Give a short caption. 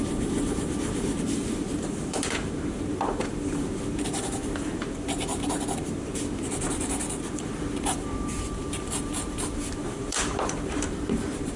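Pencil scratching across sketchbook paper in short strokes.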